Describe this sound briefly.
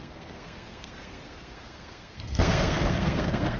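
Thunderstorm.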